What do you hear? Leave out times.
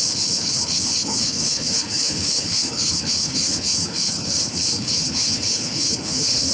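A steady insect chorus.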